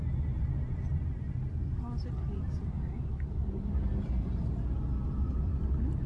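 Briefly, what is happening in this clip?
Steady low rumble of road and engine noise heard from inside the cabin of a moving passenger van.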